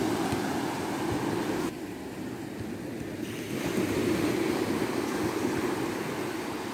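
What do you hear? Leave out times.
Small sea waves breaking and washing up a sandy beach.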